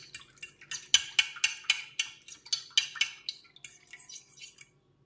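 Metal fork beating egg and milk in a glass baking dish, clinking against the glass in a quick, uneven rhythm of about three or four strikes a second, then stopping about four and a half seconds in. The salt and black pepper are being mixed into the batter for fried bread.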